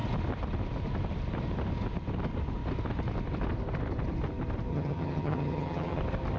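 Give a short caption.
Triumph Trophy's three-cylinder engine running steadily at cruising speed, with wind rushing over the microphone.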